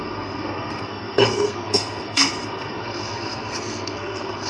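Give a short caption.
Metal spoon clinking and scraping against a ceramic bowl while stirring flour and water into a thick slurry.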